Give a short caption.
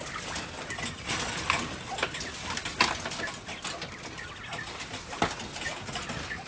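Caged quail making soft calls and clucks, with scattered sharp clicks and taps from the birds moving about the wire cages.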